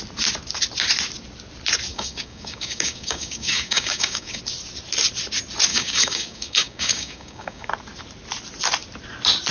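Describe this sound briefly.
Tissue paper crinkling and rustling as the packing stuffing is pulled out of a pair of leather shoes, with scattered clicks and handling knocks.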